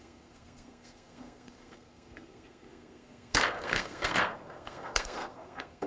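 Paper release liner being peeled free and handled, with loud crackling and rustling starting suddenly about three and a half seconds in. Under it, the faint steady hum of a roll laminator's motor.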